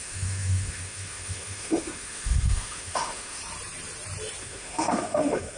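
A steel spoon scraping and knocking against a kadai while chopped ridge gourd, onion and tomato are stirred, then a few sharp ringing clinks about four and a half seconds in as a glass lid with a steel rim is set down on the pan. A faint steady hiss runs underneath.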